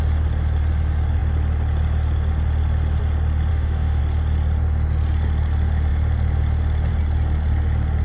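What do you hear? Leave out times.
A 2002 HME Ferrara fire engine's diesel engine running with a deep, steady hum.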